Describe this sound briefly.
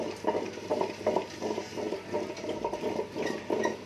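Thick vada batter of ground dal and rice being stirred in a stainless steel bowl.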